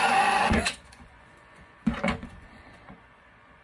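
Cordless drill spinning a step bit through the plastic enclosure wall, enlarging a hole one step so a cable gland will thread in. It runs for about a second, then stops with a knock. About two seconds in come a few light knocks of handling the box.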